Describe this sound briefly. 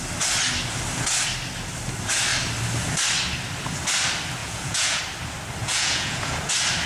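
Pt47 steam locomotive working slowly with its train.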